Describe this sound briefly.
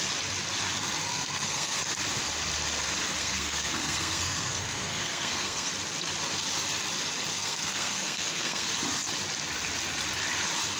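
Chicken pieces and sliced onions sizzling as they fry in an open pot, stirred with a silicone spatula while the onions soften.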